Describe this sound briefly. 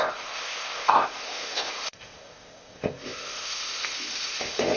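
Chopped onion, carrot and celery sizzling steadily in olive oil in a pot, being sweated until half done.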